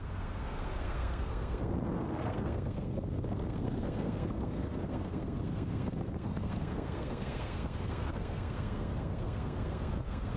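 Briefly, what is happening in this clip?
Loud, steady wind rush buffeting the microphone in the slipstream at a jump plane's open door, with the aircraft's engine drone underneath.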